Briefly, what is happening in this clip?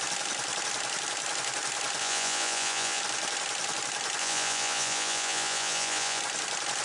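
Richpeace roll-to-roll computerised embroidery machine running steadily, its needle head stitching in a fast, even clatter with a steady tone underneath.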